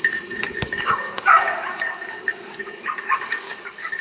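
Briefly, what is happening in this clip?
Insects trilling steadily in a grassy field.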